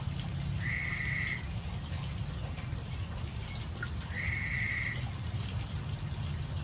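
An animal call: a flat, even, high note lasting just under a second, heard twice about three and a half seconds apart, over a steady low hum and a few faint ticks.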